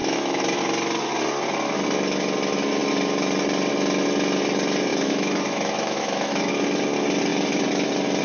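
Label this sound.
power broom engine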